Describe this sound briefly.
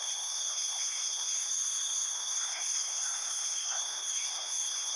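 A steady chorus of crickets trilling, several high trills overlapping without pause.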